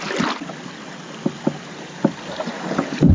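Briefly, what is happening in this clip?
Canoe paddling through shallow river riffles: water washing around the hull with scattered short knocks of paddle strokes.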